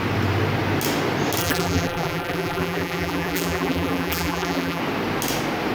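Sharp mechanical clicks from the trigger of an automatic solder-feed soldering gun, about six at irregular intervals, as it feeds solder onto a lithium-ion cell terminal. A steady low hum runs underneath.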